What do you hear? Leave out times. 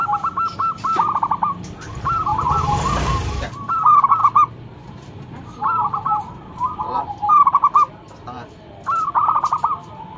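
Zebra dove (perkutut) singing.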